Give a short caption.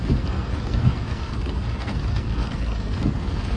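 Car driving in the rain: a steady low road rumble under the hiss of rain.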